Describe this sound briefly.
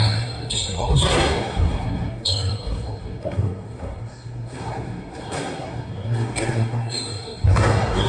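Squash rally: the hard rubber ball struck by rackets and hitting the court walls and floor, a run of sharp, irregularly spaced impacts, with short high squeaks of shoes on the wooden floor.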